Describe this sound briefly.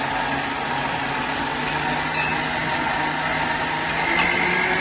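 Countertop jug blender's motor running steadily, blending a milkshake of blueberries, vanilla ice cream and milk.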